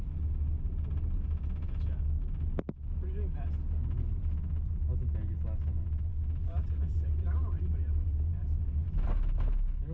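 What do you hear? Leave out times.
Steady low rumble of a gondola cabin running along its haul rope, heard from inside the cabin, with faint talking.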